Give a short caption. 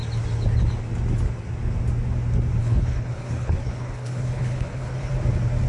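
Engine and road noise heard from inside the cab of a slowly moving pickup, a 1998 Dodge Ram 2500.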